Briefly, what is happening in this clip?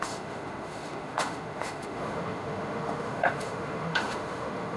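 Light clicks, scrapes and knocks of wooden utensils against a wooden bento box, a frying pan and a ceramic dish as rice is packed and a hamburg steak is lifted out of the pan. There is a faint steady hum underneath.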